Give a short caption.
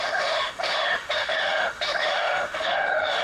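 Game-bird lure calls.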